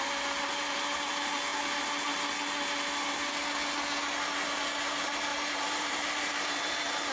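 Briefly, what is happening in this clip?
Tefal jug blender motor blending apple pieces and almond milk.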